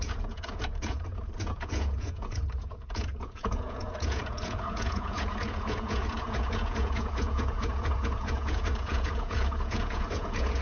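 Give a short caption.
Electric drain-cleaning machine running, its spinning steel auger cable clattering rapidly against the rusty cast-iron drain pipe as it is fed into the line, over a low motor hum.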